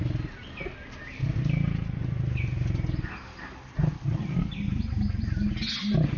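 Leopard growling in three long, low bouts, with short bird chirps above.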